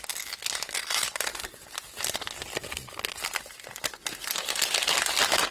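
Brown kraft paper packet crinkling and rustling as it is unwrapped by hand, its washi tape seal pulled off; the crinkling grows thicker and louder near the end.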